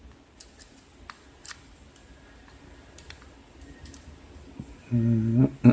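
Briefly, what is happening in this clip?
Small metal clicks and ticks of steel tweezers working pins out of a disassembled Abus euro cylinder lock.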